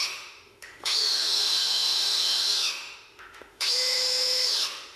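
Cordless drill-driver driving screws through a steel pocket-door hanger bracket into the top edge of a walnut door: the end of one run, then two runs of about two seconds and one second. The motor's whine dips in pitch at the end of each run as the screw seats.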